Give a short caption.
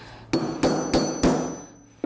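Steel hand tools, tyre levers and a claw hammer, being set down and knocked together: a string of metal-on-metal clanks.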